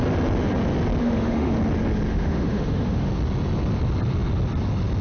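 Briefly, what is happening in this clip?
Kawasaki Ninja ZX-6R's inline-four engine pulling at speed on a racetrack, under a heavy rush of wind over the microphone.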